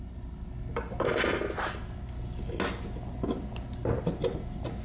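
Metal parts being handled as a transmission front bearing retainer is slid over the input shaft and set against the gearbox case: a brief scrape about a second in, then a few light metallic clicks.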